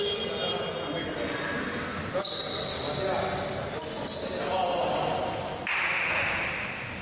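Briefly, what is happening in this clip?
Basketball bouncing on a hardwood gym floor during play, with players' voices calling out, in a large echoing hall.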